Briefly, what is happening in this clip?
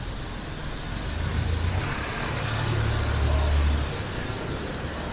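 Street traffic, with a motor vehicle passing.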